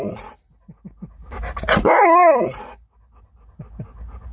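Alaskan malamute 'talking': one wavering woo-woo vocalization trails off at the start, then a second, longer one comes about two seconds in, its pitch wobbling up and down.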